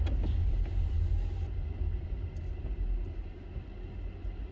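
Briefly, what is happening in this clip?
A car driving, heard from inside the cabin.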